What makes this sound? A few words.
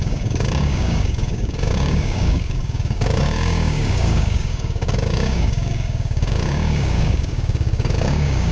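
scooter engine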